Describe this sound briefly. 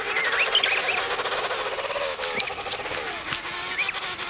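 Emperor penguin chick peeping in many short, rising-and-falling whistles as it begs and is fed from its father's bill.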